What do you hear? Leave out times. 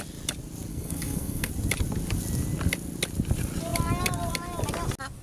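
Pestle grinding and tapping chilies in a cobek mortar for sambal: many short clicks and scrapes, with a steady low hum underneath.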